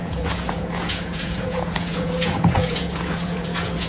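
Paper rustling and light knocks as a thick paper telephone directory is handled and its thin pages are leafed through, over a steady low hum.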